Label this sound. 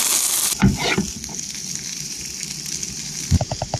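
frying pan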